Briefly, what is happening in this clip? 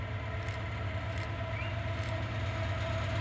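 Lead GE diesel-electric locomotives of a Norfolk Southern freight approaching with their engines running: a steady drone and low rumble that grows louder as the train nears.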